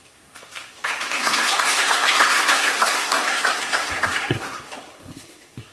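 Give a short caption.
Seated audience applauding.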